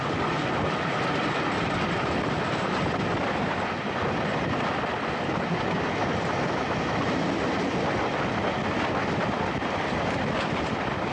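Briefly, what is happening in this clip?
Electric multiple-unit passenger train running steadily along the line, heard from an open carriage window.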